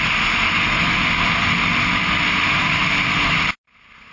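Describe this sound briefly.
Honda XR650R's single-cylinder four-stroke engine running on the move along a gravel road, its pitch rising and falling with the throttle, under heavy wind rush on the camera microphone.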